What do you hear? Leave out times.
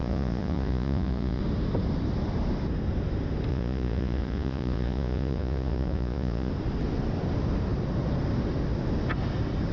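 Loud, steady rush of river whitewater pouring through a big rapid and over a waterfall.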